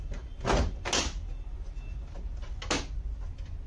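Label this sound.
TV set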